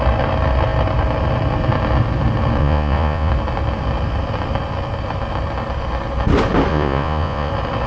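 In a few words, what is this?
background noise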